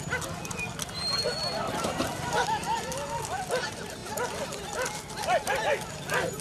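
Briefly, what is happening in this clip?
A crowd of men calling and shouting over one another, with the hooves of cart horses clopping on the road.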